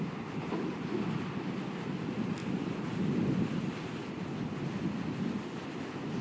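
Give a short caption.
Sea surf.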